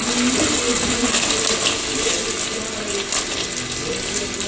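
Thickened sauce simmering quietly in a steel pot with the cooked meat rolls, with a few light clicks of a wooden spoon against the pot as it is stirred.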